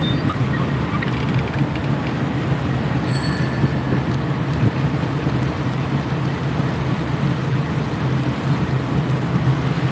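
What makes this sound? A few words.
boat engine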